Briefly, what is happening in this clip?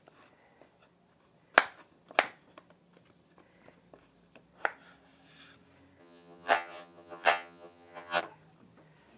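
Kitchen knife chopping zucchini into large pieces on a wooden cutting board.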